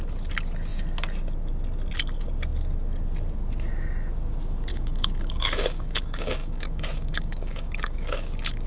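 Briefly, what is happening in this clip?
Close-miked eating of crunchy fried chicken: crisp bites and chewing, with many short crackles and clicks. A steady low hum runs underneath.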